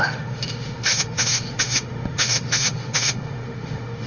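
Aerosol spray can of clear coat sprayed in about six short bursts, a second to three and a half seconds in, over the steady hum of the spray booth's exhaust fan.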